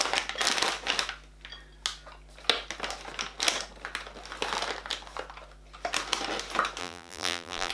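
Plastic packaging crinkling and rustling as it is handled, in irregular spells with a few sharp clicks.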